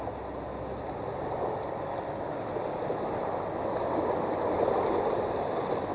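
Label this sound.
lapping waves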